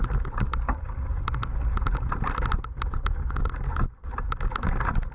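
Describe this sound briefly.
Ride noise picked up by a bike-mounted action camera on a mountain bike rolling over a dirt forest singletrack: a continuous heavy rumble of wind on the microphone and tyres on dirt, with frequent sharp rattles and knocks as the bike and camera mount jolt over bumps.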